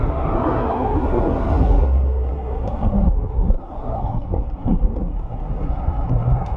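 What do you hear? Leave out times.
Wind buffeting the microphone and road traffic noise during a ride on an electric scooter, a steady loud rumble.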